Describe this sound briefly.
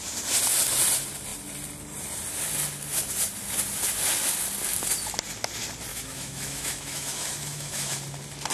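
Crinkly metallic foil sheet rustling and crackling continuously as Pyrenean Shepherd puppies wrestle and roll on it.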